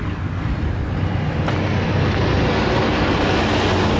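Rushing noise of a passing vehicle, growing steadily louder.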